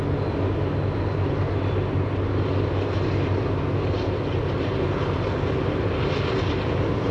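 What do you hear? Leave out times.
Diesel-electric locomotives of a freight train running under power.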